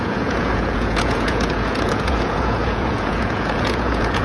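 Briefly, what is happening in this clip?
Model train rolling along its track.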